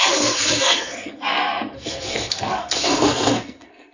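Three long, noisy slurps of spicy instant noodles being sucked up from the bowl; the last stops suddenly.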